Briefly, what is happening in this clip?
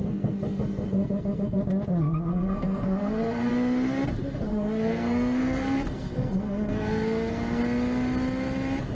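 Turbocharged 2.0-litre four-cylinder of a tuned Mitsubishi Lancer Evo IV heard from inside the cabin: a steady low drone at light throttle, a couple of short blips.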